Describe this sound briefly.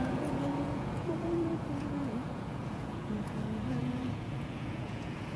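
Road traffic: a motor vehicle passes.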